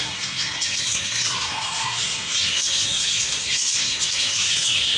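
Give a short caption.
A flock of budgerigars chirping and chattering without a break.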